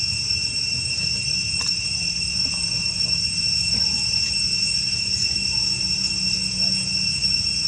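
Steady, unbroken high-pitched insect drone holding constant tones, with a low hum underneath.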